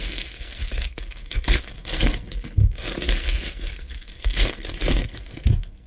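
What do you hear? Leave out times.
Foil trading-card pack wrappers crinkling throughout as the packs are torn open and crumpled, with occasional sharp taps.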